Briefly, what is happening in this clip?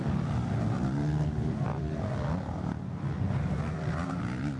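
Motocross dirt bike engines revving hard as they ride the track, several overlapping, their pitch climbing and dropping over and over.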